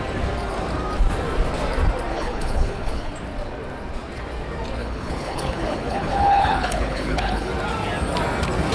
Soundscapes > Urban
Las Vegas Casino Slot Machines 2
Typical Las Vegas Casino Slot Machines sound.
slot-machine, slots